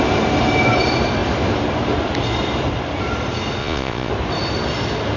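Two coupled EF510 electric locomotives rolling slowly over the rails with a steady rumble, and faint high wheel squeals coming and going as the wheels take the curving track.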